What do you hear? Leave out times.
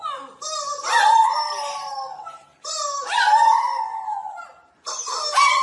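A French bulldog howling: about five long drawn-out howls, each sliding down in pitch, with short breaks between them.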